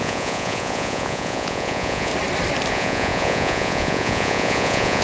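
Muddy flash-flood debris flow rushing down a creek channel past a log jam: a steady rush of thick, debris-laden water that grows slightly louder toward the end.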